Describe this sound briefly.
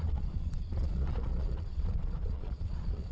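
Yeti SB6 mountain bike descending dry dirt singletrack: a heavy rumble of wind and trail buzz on the camera microphone, with tyres rolling on dirt and frequent rattles and knocks from the bike.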